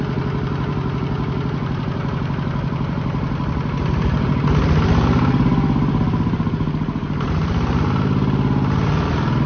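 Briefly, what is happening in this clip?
Small Kubota single-cylinder diesel engine running.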